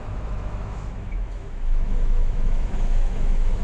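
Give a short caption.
Diesel engine of a Mitsubishi Fuso 220 PS truck running while the truck moves slowly, heard inside the cab.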